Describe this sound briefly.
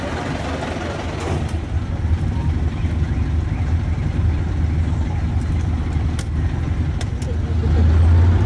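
Jeepney engine running with a steady low drone, heard from inside the passenger cabin.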